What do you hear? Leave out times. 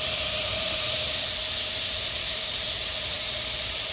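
TIG welding arc running steadily during a fill pass on carbon steel pipe: a steady hiss with a constant hum.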